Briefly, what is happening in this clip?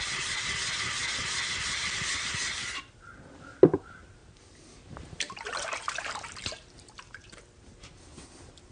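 Workshop clean-up after honing a plane blade.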